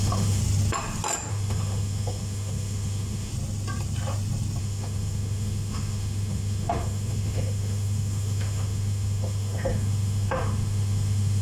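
Broccoli sizzling in butter in a stainless pan while a nylon slotted spatula stirs it, scraping the pan. The spatula knocks sharply against the pan twice about half a second in, and once each near the middle and near the end.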